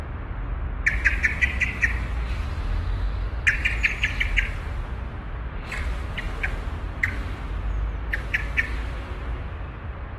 Südostviertel, Essen, Deutschland - essen, blackbird, traffic and bells
An der Auferstehungskirche. Eine Amsel kommt aus dem Gebüsch und schirpt. Verkehr passiert die Strasse. Die Stundenglocke der Kirche.
At The Auferstehungs Church. A blackbirb coming out of a bush chirps constantly. The passing street traffic. The hour bell of the church.
Projekt - Stadtklang//: Hörorte - topographic field recordings and social ambiences
Essen, Germany